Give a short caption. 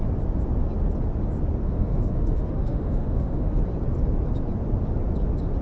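Steady low rumbling noise with faint, scattered crackles on top.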